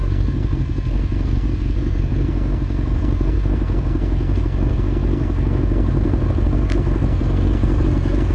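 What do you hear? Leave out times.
Yamaha R6's inline-four engine running at low revs with a steady note.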